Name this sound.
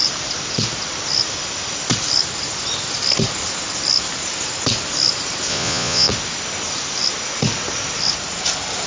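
chopping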